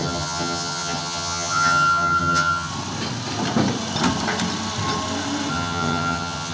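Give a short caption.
Diesel engines of a Hitachi hydraulic excavator and a farm tractor running steadily, with several knocks and clanks.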